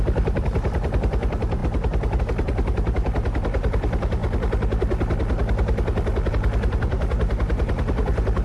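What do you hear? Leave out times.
Steady aircraft rotor noise: a fast, even chopping pulse over a low hum, unchanging throughout.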